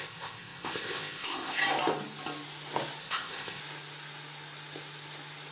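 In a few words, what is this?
stirring pot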